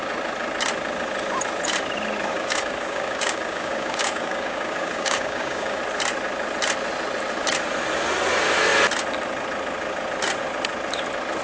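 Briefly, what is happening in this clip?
Vehicle engine idling steadily.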